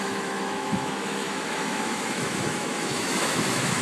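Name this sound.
outboard motor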